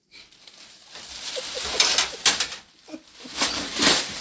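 Plastic shopping bag crinkling and rustling in loud, jerky bursts as a cat caught in it thrashes and bolts.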